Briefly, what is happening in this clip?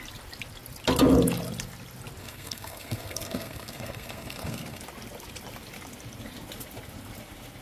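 Rice being washed by hand in a plastic basin of water: water sloshing and trickling as the grains are stirred, with small scattered clicks.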